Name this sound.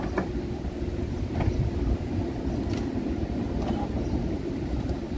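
car door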